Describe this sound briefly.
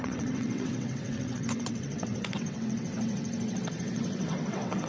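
Skateboard wheels rolling over rough concrete, a steady rumble, with several sharp clacks of the board knocking on the ground.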